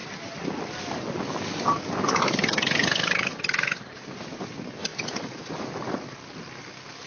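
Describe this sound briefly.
Small river tour boat's engine running steadily as the boat moves along.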